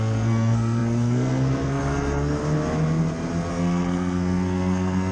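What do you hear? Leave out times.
Mercury Mark 28 two-cylinder two-stroke outboard motor on a small hydroplane, speeding up.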